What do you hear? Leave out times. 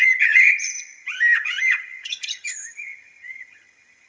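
Eurasian blackbird singing.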